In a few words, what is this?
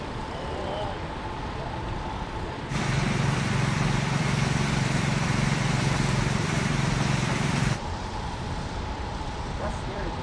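street traffic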